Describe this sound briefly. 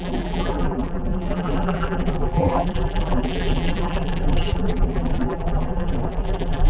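Dry barbecue rub shaken from a jar onto chicken wing pieces in a stainless steel bowl: a faint, irregular patter of falling powder.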